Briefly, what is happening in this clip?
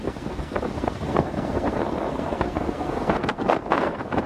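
Wind buffeting the microphone over the steady low rumble of a small sailboat's outboard motor pushing it through the water, with gusts swelling and easing throughout.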